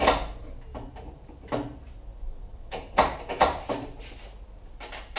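Sharp metallic clunks and knocks of hand work in a car's engine bay, from parts and tools being handled against metal. There are about five separate knocks, the loudest a close pair a little over two and a half seconds in.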